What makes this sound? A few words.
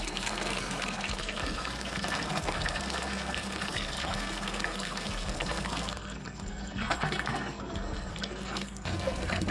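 pouring liquid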